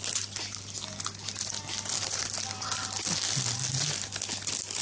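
Thin clear plastic packaging bag crinkling as it is handled, a dense run of quick crackles.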